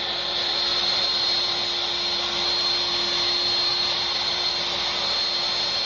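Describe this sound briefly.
CNC router spindle running with a steady high whine while its bit mills a moulding profile into an MDF board, with dust extraction drawing through the hose on the dust shoe. The level swells slightly a few times but never stops.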